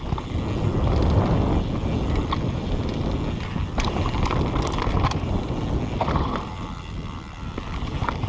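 Mountain bike riding fast down a dirt trail: a continuous rush of wind on the microphone and tyre noise, with scattered sharp rattles and clicks from the bike over the bumps.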